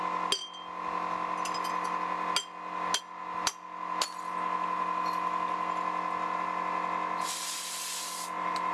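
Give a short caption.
A metal fidget spinner is blown up to speed with a compressed-air blow gun. The air hiss gives way to a rising whir that settles into a steady high-pitched hum.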